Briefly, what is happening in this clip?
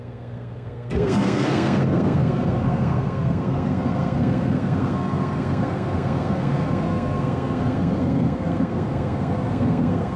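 Breddo LDT 50-gallon stainless-steel liquefier starting up.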